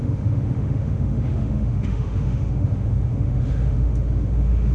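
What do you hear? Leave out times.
A steady low rumble, like a vehicle engine running, with a few faint ticks.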